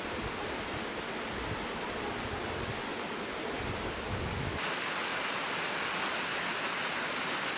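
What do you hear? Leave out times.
Rushing, splashing water of a rocky forest stream and its small waterfalls. The steady noise steps louder or softer at each change of clip.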